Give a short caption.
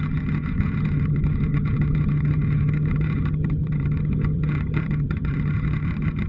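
A small off-road vehicle's engine running at a steady, even pitch as it drives along a snowy trail, heard close up from a camera mounted on its hood.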